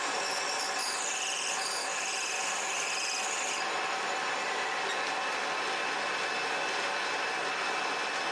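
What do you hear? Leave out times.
Metal lathe running steadily with a small brake piston spinning in the chuck.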